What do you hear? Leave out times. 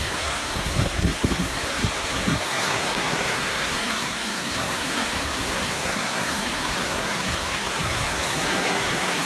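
Steady rushing of a flood-swollen creek running high and fast.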